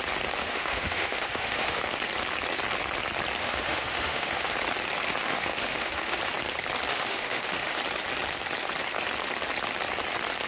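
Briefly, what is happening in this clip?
Steady rain falling, an even, dense patter of drops with no let-up.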